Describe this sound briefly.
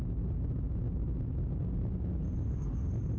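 Interior noise of a car being driven through town: a steady low rumble of engine and tyres on the road.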